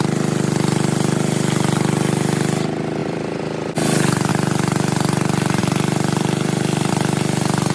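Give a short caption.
Large homemade circular saw blade ripping through a teak log: a steady machine drone under the harsh hiss of the cut.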